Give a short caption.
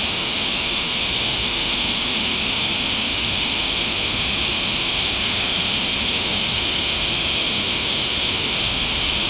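Steady high-pitched hiss of background noise, even throughout, with faint soft rustles now and then.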